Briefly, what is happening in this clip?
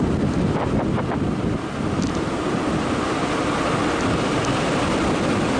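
Wind rushing over the microphone and tyres rolling on concrete as a Carraro Big 827 mountain bike descends at speed, with scattered rattles and clicks from the bike.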